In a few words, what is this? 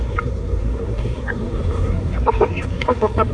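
chicken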